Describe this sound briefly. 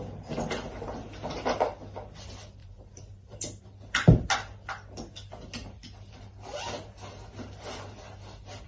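Zip of a hand-luggage suitcase being pulled open in several short rasps, with handling and rubbing as the case is moved and packed.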